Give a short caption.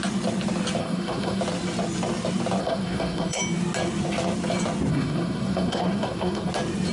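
A spoon stirring food in a metal pan, clinking and scraping in a run of quick clicks over a steady low hum.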